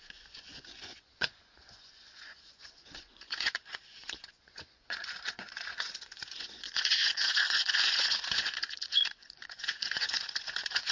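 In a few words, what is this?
booster pack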